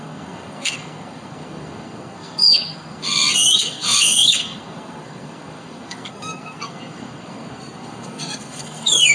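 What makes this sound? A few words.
bird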